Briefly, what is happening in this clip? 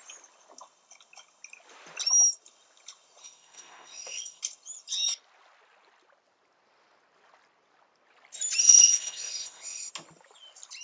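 Manatee vocalizations: short, high-pitched chirps and squeaks in clusters.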